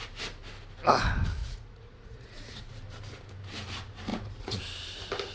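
A cardboard sleeve being slid off a stainless steel motorcycle exhaust silencer by hand: scattered scraping and rustling of cardboard against metal, with a louder knock about a second in, over a steady low hum.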